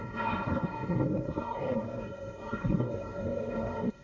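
Church bells ringing, struck again and again so their tones overlap and hang on.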